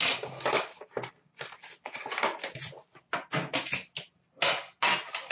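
Hands opening an Upper Deck Premier hockey card tin and lifting out the box inside: a run of irregular clicks, taps and scrapes, the loudest two sharp ones about four and a half seconds in.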